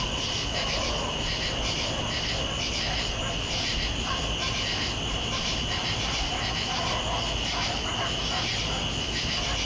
Soundscapes > Urban
AMBSubn-Summer Hot Summer Night in Backyard, cicadas, crickets, midnight QCF Cincinnati Ohio Sony D100
Hot summer night in the neighborhood - cicadas, crickets, dogs, passing traffic, AC fan hum. Midnight, late July, Cincinnati, Ohio
neighborhood, summer